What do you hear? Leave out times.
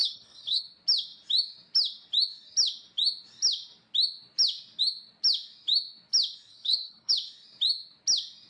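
Brown-throated sunbird (kolibri kelapa) calling its 'wiceh' call.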